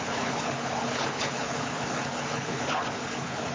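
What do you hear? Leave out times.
Kitchen background: a steady machine hum with a handful of sharp clinks and knocks of metal utensils and dishes scattered through it.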